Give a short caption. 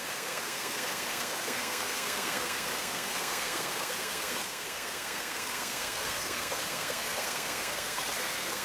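Steady rushing of running water, even and unbroken, with a few slight dips in level.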